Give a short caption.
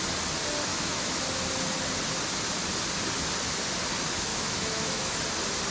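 Steady rush of a waterfall: an even, unbroken wash of falling water.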